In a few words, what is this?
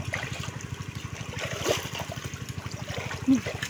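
water splashing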